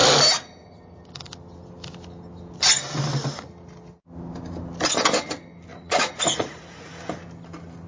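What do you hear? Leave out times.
Cordless drill running in short spurts, its motor whine starting and stopping, as screws are backed out of a truck's cowl panel. Between the runs come a dozen or so sharp knocks and rattles of metal and plastic as the panel is worked loose.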